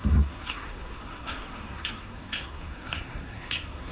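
Eating by hand: fingers squishing and mixing rice and fish curry on a paper plate, and the mouth chewing, heard as a series of short wet clicks and smacks about one every half second to a second. A low thump comes just after the start.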